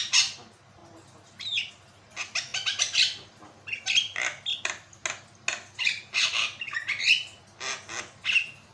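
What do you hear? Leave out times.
Javan myna (jalak kebo) calling in full voice.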